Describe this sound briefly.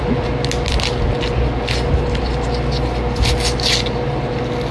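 A paper-wrapped box of Argo cornstarch being torn open by hand, with irregular crackles and crunches as the packed cornstarch brick breaks apart and small chunks tap into a glass bowl.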